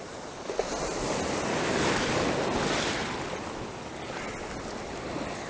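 Ocean surf breaking and washing in, the rush of water swelling to its loudest about two seconds in and then easing off.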